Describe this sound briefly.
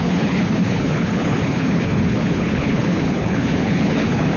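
Freight train of container flat wagons, hauled by a class 441 electric locomotive, rolling past at close range.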